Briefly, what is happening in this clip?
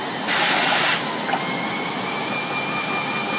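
Circular knitting machine for leggings running steadily with a whirring whine.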